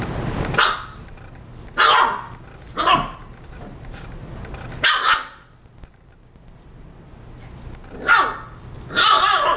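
Shiba Inu barking up at a cat: about six short, sharp barks with uneven pauses between them, the last two coming close together.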